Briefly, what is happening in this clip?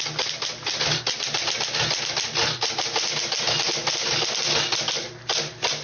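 A 1960 Smith-Corona Electra 12 semi-electric portable typewriter being typed on: a rapid, uneven stream of sharp key clicks from the electric type action over the steady low hum of its running motor.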